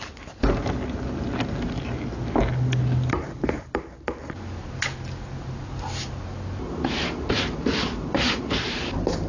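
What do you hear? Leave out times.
Shoe-workshop sounds.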